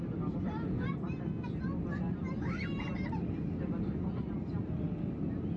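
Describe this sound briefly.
Airliner cabin noise: the steady hum of the jet engines and rushing air.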